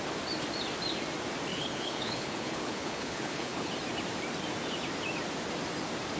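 Steady outdoor background hiss, with faint high-pitched bird peeps in three short clusters.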